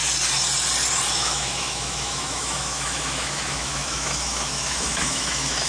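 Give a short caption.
Life-Like model Santa Fe diesel locomotive running laps around a small oval of track.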